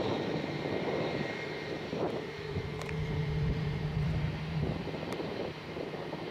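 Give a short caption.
Airbus A321's IAE V2500 jet engines at low thrust as the airliner taxis after landing: a steady rushing hiss with a thin whine running through it.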